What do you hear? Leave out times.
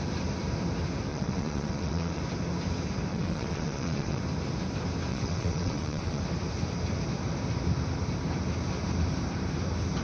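Steady rumble of road traffic and construction-site machinery heard from above.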